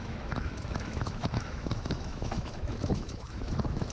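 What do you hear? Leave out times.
Mountain bike riding fast down a dirt forest trail: wind buffeting the microphone over the rush of tyres on dirt, with constant small rattles and knocks from the bike over bumps.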